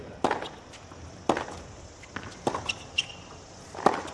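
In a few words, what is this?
tennis rally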